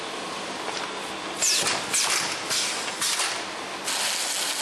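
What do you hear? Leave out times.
A drop-style case-packing machine and its conveyors running with steady machine noise.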